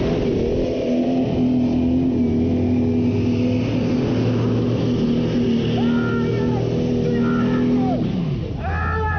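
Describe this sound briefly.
Prostock pulling tractor's diesel engine revving up under full load on a pull.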